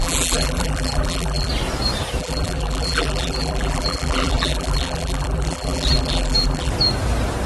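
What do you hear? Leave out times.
Small birds chirping in the background.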